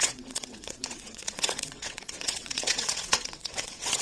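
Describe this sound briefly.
Plastic packaging crinkling and rustling as it is handled and torn open by hand, irregular, with several louder crackles.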